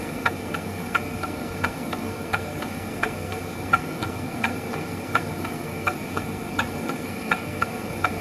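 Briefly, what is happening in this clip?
Coffee-cup gamma Stirling engine running on the heat of hot water.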